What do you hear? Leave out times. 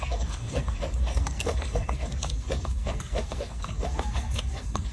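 Newborn macaque suckling at its mother's nipple: a quick, irregular run of soft wet smacking clicks, over a steady low rumble.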